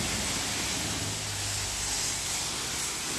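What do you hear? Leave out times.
High-pressure washer jet spraying water against a car's wheel, bumper and wing and the wet concrete floor: a steady, continuous hiss with splashing.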